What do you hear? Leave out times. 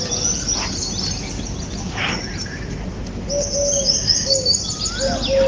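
Birds chirping.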